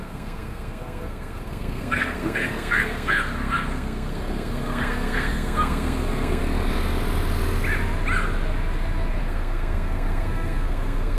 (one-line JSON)
{"title": "Fuxing St., Hualien City - walking in the Street", "date": "2013-11-05 14:48:00", "description": "Walking through in a variety ofthe mall, Binaural recordings, Zoom H4n+Rode NT4 + Soundman OKM II", "latitude": "23.98", "longitude": "121.61", "altitude": "15", "timezone": "Asia/Taipei"}